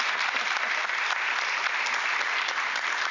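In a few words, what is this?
applause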